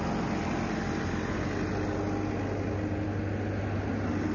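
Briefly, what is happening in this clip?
Kohler 80ROZS generator set's water-cooled Deutz diesel engine running steadily at its governed 1500 rpm.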